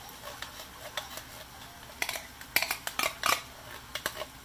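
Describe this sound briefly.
Black beans and vegetables sizzling in a frying pan.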